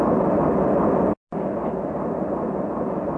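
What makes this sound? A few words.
diesel locomotive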